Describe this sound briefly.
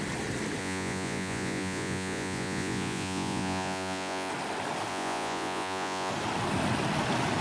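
Muddy floodwater rushing down a rocky roadside ditch and spilling over rocks and a washed-out road edge.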